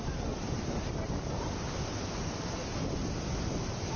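Steady rush of a large waterfall and its rapids on the Kaveri river, heard close by, with wind buffeting the phone's microphone.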